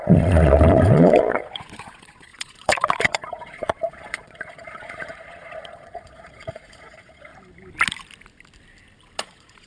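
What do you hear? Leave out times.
Pool water heard through a GoPro's waterproof housing as it is thrown in and goes under: muffled rushing and bubbling that comes in surges.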